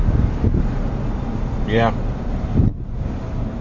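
A car driving slowly, heard from inside the cabin: a steady low engine and road rumble, with some wind noise on the microphone. A man says "yeah" about two seconds in.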